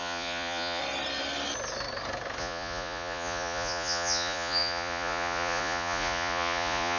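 A motorcycle engine running for about two seconds, then an old tractor's engine running with a fast, even knock as it drives through mud. A few short bird chirps come in around the middle.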